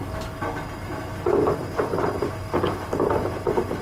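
Cooked black soybeans dropped by hand, one at a time, onto the mesh-lined base of a bamboo steamer: about a dozen soft, faint taps, unevenly spaced.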